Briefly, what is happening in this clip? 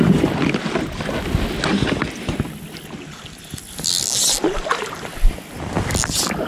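Rustling handling noise and wind on a body-worn camera's microphone as an angler works a fly rod and line.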